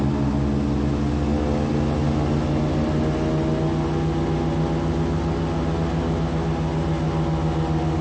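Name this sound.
airboat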